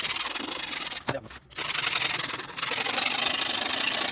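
Small steel scraper blade scraped back and forth along the steel blade of an old bill hook, a continuous rasping scrape that cleans the rusty surface. It breaks off briefly about a second in, then resumes louder.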